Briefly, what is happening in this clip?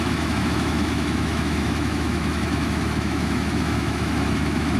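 Diesel engine of heavy road-construction machinery running steadily.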